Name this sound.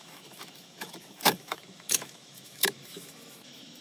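dashboard trim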